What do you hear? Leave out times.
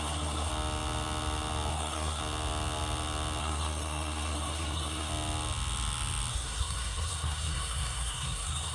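Tattoo machine buzzing steadily while lining with the needle on skin.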